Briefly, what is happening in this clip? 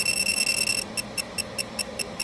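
Laser engraving machine etching a metal gun part.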